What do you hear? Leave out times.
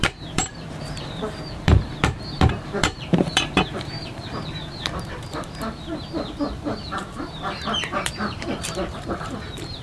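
Steel cleaver knocking on a wooden chopping board.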